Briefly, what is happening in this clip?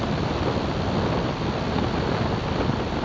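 Steady rush of airflow and engine noise from a light airplane on final approach, with wind buffeting the microphone.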